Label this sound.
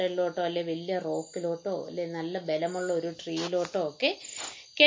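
cricket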